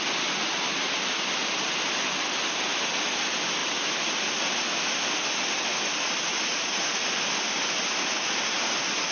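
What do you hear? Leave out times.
Shirahige Falls, a waterfall of many thin streams pouring from a cliff face into a river, giving a steady, even rush of falling water.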